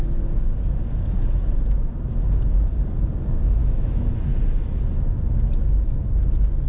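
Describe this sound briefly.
Inside a Škoda's cabin while driving on a wet road: a steady low rumble of engine and tyre noise, with a few faint ticks.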